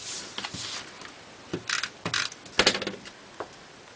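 Cardstock pieces being handled and stuck together with adhesive: several short rustles and light clicks, with a sharper click about three seconds in.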